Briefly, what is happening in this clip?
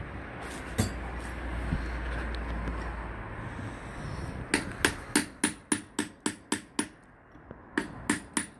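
Quick hammer blows on a steel drift against an Opel Corsa rear brake drum hub, knocking out the wheel bearing.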